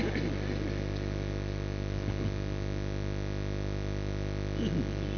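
Steady electrical mains hum from the sound system during a pause in the Quran recitation. A brief throat-clearing about a third of half a second in, and another short vocal sound about four and a half seconds in.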